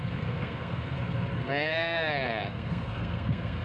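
Heavy diesel engines of a dump truck and an excavator running at idle, a steady low rumble. A man's long drawn-out exclamation comes near the middle, and a single short knock comes near the end.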